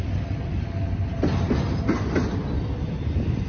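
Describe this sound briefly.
A double-stack intermodal container train's well cars rolling past: a steady rumble of steel wheels on the rails.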